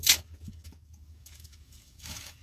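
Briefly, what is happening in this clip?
Irregular clinks and knocks of objects being handled, with short noisy stretches between them.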